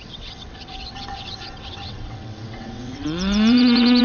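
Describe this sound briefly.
Farmyard animal sounds.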